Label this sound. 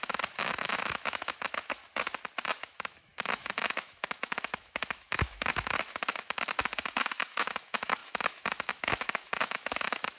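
firework fountain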